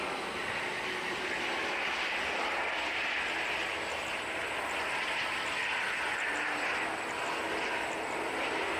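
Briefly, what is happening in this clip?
Lion Air Boeing 737 jet engines on landing approach, growing louder to touchdown on a wet runway.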